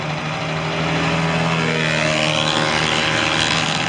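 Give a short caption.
Honda CRF150F dirt bike's single-cylinder four-stroke engine running and accelerating, its pitch and loudness climbing in long pulls, with a riding lawn mower's engine running as well.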